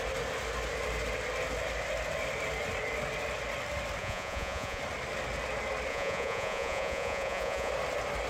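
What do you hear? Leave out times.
MTH O gauge model trains running on three-rail track: a steady running noise of motors and wheels on the rails.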